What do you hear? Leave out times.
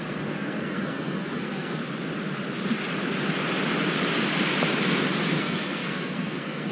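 Surf on a sandy beach: waves breaking and washing up the shore.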